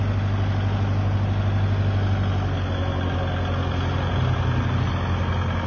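Kubota L5018SP tractor's diesel engine idling steadily with an even low hum.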